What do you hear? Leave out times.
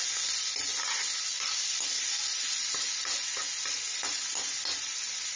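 Chopped tomatoes and onions sizzling in oil in a metal kadai while a spatula stirs them, scraping and tapping against the pan.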